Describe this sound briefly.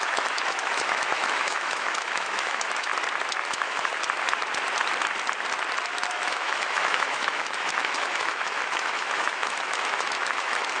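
Large theatre audience applauding steadily.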